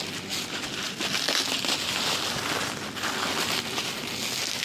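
Plastic bubble wrap being handled, rustling and crinkling, with a few sharper crackles about one and a half seconds in and again near the end.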